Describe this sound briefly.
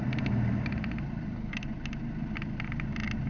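Off-road 4x4 engine running at low speed while crawling up a rocky dirt track, with scattered clicks and crunches of gravel and stones under the tyres.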